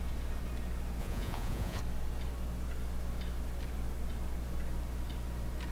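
Horror film soundtrack: a steady low drone with faint, regular ticks about twice a second.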